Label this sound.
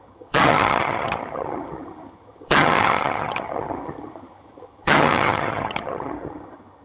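revolver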